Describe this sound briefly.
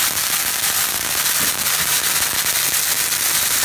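Onion paste with garlic and ginger frying in olive oil in a wok, sizzling and crackling steadily, while a metal spoon stirs and scrapes it around the pan.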